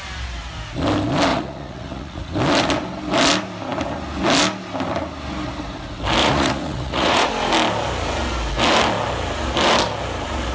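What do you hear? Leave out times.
Mercedes-AMG E63 biturbo V8 with a Stage 3 flap-controlled exhaust, revved again and again at standstill in quick rising and falling blips.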